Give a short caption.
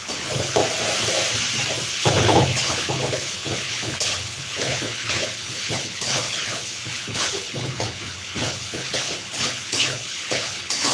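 Onion and capsicum sizzling in an aluminium kadhai while a metal spatula stirs them, scraping and clicking against the pan.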